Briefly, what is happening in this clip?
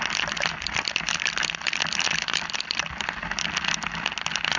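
Hailstorm with large hailstones and rain pelting down, a dense crackle of countless small impacts, with wind gusting against the microphone.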